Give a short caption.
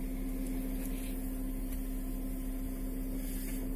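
Steady mechanical drone of a fishing boat's engine and hydraulic longline hauler running.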